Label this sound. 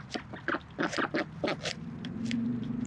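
duck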